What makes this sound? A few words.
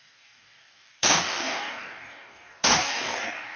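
pistol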